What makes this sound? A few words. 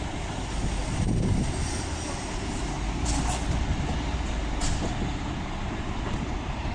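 fire engine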